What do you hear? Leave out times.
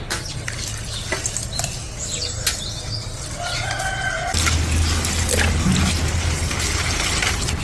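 A rooster crowing and chickens clucking, over water running from a garden tap into a steel bowl, with splashing and clatter as greens and plucked chickens are washed by hand.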